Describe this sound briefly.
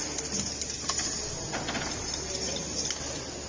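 Irregular mechanical ticks and clicks over a steady hiss from the 1914 Ashton Frost compound steam pumping engine at work, its brass lubricators and mechanism clicking.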